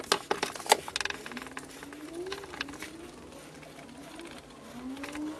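Wooden blocks clicking and knocking as they are handled on a workbench, loudest in the first second. A faint, low wavering tone rises and falls twice over the quieter rest.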